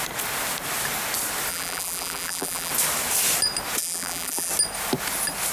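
Steady hiss with scattered light knocks and a few brief high metallic clinks, more of them in the second half.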